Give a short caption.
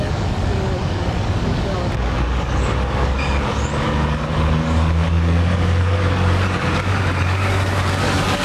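Steady engine and traffic noise.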